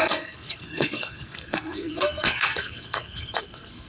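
Badminton rackets hitting a shuttlecock in a rally: sharp single pocks about a second apart, with a quick cluster of clicks and taps a little after halfway.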